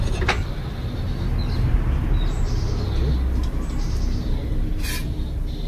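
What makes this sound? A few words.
metal parts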